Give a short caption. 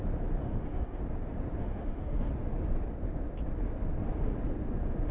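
Motorcycle riding at road speed: a steady, loud rush of wind and road noise with the engine running beneath it.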